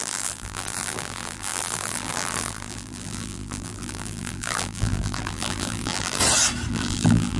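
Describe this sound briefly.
Florist's wrapping paper rustling and crinkling in irregular bursts as rolls are handled, cut with scissors and unrolled, with a few sharp clicks.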